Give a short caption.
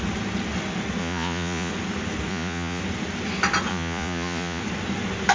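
A spoon stirring chicken and cream in a steel karahi.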